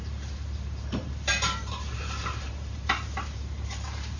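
A few faint clinks and scrapes of a metal fork against a frying pan as the edge of a gram-flour pancake is worked loose to check whether it is ready to flip, over a low steady hum.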